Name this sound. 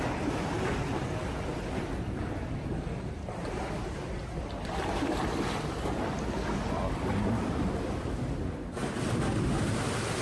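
swimming splash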